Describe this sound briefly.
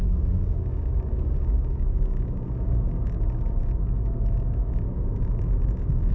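Steady low rumble of road and engine noise heard inside a moving car's cabin, with tyre noise over the road surface.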